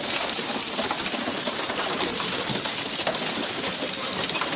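Steady loud hiss and splatter of water sprayed from the sides of a pole-and-line tuna boat onto the sea surface.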